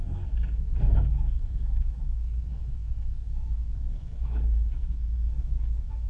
Lithuania, found fence - found fence in the forest
contact microphones on a piece of thrown away fence found in the forest